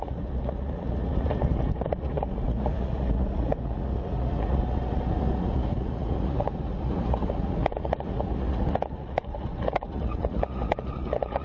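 Electric scooter riding at speed under full power: wind buffeting the microphone over tyre rumble, with a faint whine from its over-volted 1000-watt chain-drive motor that rises slowly as it speeds up, and scattered rattling clicks.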